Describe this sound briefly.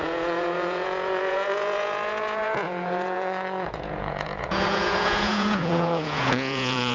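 Rally cars' turbocharged four-cylinder engines accelerating hard as they pass, one car after another. Each engine climbs steadily in pitch and drops back at the gear changes.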